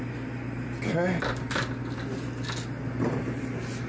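A few light knocks as a halved watermelon is turned over and set down on a cutting board, with a low steady hum underneath.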